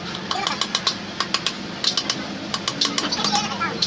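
Quick, irregular metallic clicks and clinks of small steel parts being handled and fitted onto a truck power steering gearbox housing.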